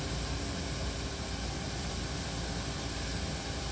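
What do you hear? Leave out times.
Schmidt Swingo 200+ compact street sweeper running steadily, its diesel engine rumbling under a loud hiss, with its two front side brushes spinning on brick pavers.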